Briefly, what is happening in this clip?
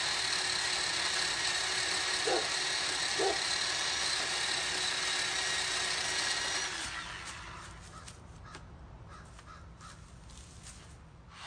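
Bauer 20V cordless electric chainsaw running with a steady high whine as it cuts through a small tree trunk low down, after a few short sharp sounds.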